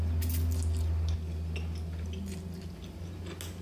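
Close-up eating sounds of a person chewing a mouthful of stir-fried noodles, with a few sharp clicks of a metal fork against the plate, over a low steady hum that gets quieter about one and a half seconds in.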